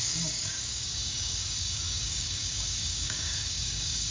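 Steady hiss of compressed air escaping from a leaking parking-brake hose on the coach's air-brake system, the leak at the hose rather than just its fitting.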